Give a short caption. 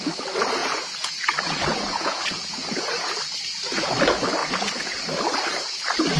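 Kayak paddle dipping and pulling through calm water, stroke after stroke, with splashes and drips, over a steady high hiss.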